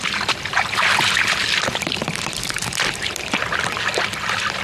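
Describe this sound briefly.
Hands splashing and scooping in shallow, muddy, flowing water, irregular splashes over the trickle of the current.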